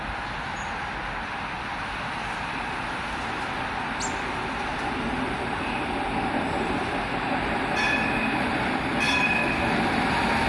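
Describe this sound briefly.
Bombardier Flexity Classic light-rail tram approaching and pulling in, its steady rumble of wheels and running gear growing louder.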